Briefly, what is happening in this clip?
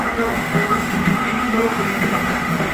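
Steady hum of an aquarium air pump and filter running, with faint, muffled voices from a television underneath.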